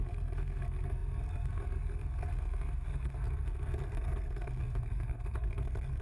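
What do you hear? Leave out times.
Off-road vehicle engine running steadily under way on a dirt trail, under a loud, continuous low rumble.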